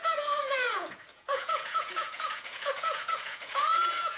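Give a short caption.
Tickle Me Elmo plush doll laughing through its small built-in speaker after its button is pressed: a high, thin giggle in repeated bursts.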